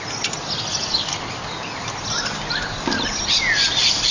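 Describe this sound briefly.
Birds chirping in short calls over a steady low background ambience.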